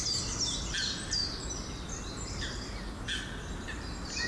Huldenberg, Belgium - Grootbroek swamp
Grootbroek is a swamp and a pond, located in Sint-Agatha-Rode and Sint-Joris-Weert. Into the swamp, distant noise of the pond, and a blackbird singing.